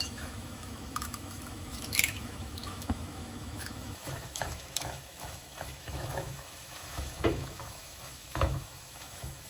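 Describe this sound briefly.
Kitchen cooking sounds: chopsticks clicking and scraping against a pot as instant noodles are tossed, with sharp taps and knocks over a low steady hiss.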